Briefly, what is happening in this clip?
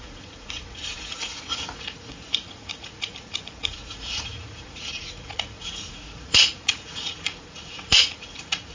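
Small taps and scrapes of a screwdriver and plastic model-car parts being handled.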